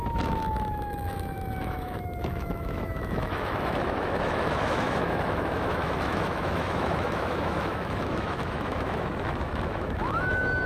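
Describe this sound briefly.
Wind and road noise from a moving motorbike, with a siren sounding over it.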